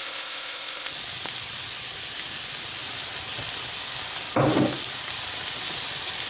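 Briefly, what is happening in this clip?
Spaghetti with crab sticks, peas and carrot sizzling steadily in a frying pan while it is stirred and tossed with a metal fork, with small clicks and scrapes of the fork on the pan.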